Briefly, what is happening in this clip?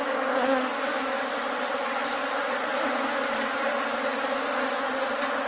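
A steady hum of many honeybees buzzing in and around an opened hive.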